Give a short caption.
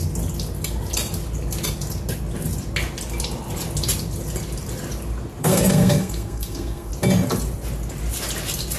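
Kitchen faucet running into a steel sink while crabs are scrubbed clean under the stream, with splashing water.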